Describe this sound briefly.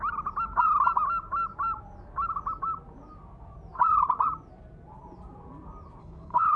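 Zebra dove (perkutut) cooing.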